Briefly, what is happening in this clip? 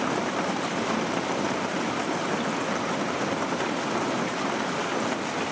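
Hail mixed with rain pelting a sheet roof and a street, a dense steady hiss.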